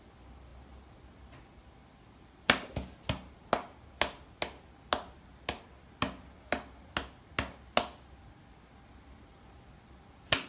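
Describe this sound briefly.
A cat's paw slapping against an open palm in a run of sharp pats.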